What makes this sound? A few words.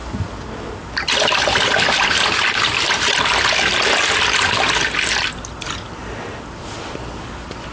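water pouring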